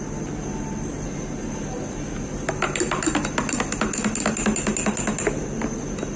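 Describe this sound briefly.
Metal teaspoon stirring coffee in a ceramic mug.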